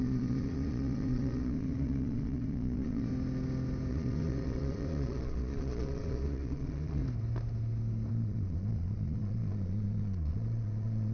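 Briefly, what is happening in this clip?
Yamaha MT-09 inline-three engine running through a Scorpion full-system exhaust at steady cruising revs.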